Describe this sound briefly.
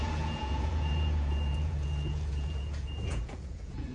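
Electric commuter train's door warning signal.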